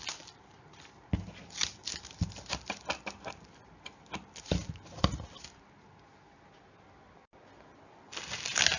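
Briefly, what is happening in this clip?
Plastic mailer bag and plastic wrap crinkling and tearing as they are pulled off a cardboard box, in irregular bursts.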